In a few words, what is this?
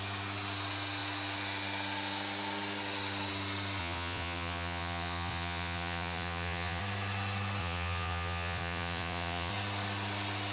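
car polisher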